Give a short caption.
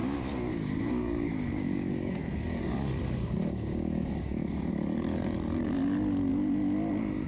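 Motocross bike's engine heard from the rider's own onboard camera, revving up and down continuously as it is ridden hard over a dirt track, with rising revs after each brief easing off of the throttle.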